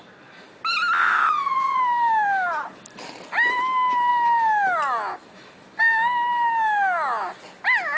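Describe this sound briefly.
Young boxer puppy howling: first a quick run of short, wavering whimpering cries.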